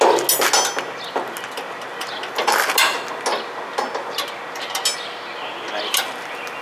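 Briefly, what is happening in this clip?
Scattered metallic clicks and clanks of a steel trailer compartment's door latch and its hinged expanded-metal access panel being handled.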